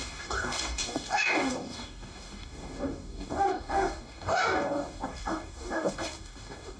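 Three-week-old livestock guardian puppies whining and yelping in a string of short cries that fall in pitch, the loudest about one and a half seconds in and a longer one about four and a half seconds in.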